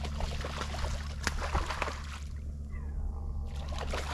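A hooked fish thrashing and splashing at the water's surface beside the boat, with irregular splashes and water sloshing. A steady low hum runs underneath.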